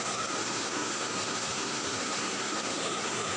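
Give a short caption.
Floodwater in a swollen river rushing and churning against the bank, a steady loud wash of noise.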